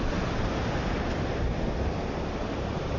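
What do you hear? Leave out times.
Sea surf washing and breaking on a sandy shore.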